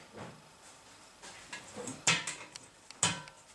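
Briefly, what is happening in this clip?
Irregular knocks and clinks of small hands tapping and slapping a glass tabletop in a metal frame: about a dozen separate strikes.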